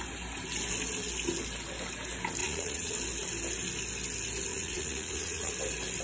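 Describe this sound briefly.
Bathroom sink tap running steadily into the basin.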